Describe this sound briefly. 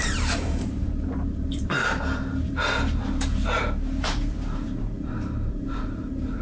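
A man breathing hard with several sharp gasps.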